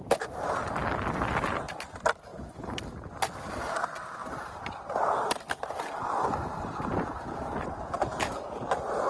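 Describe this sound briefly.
Skateboard rolling on a concrete skatepark, the wheels' rolling rumble swelling and fading as the rider carves, broken by repeated sharp clacks of the board.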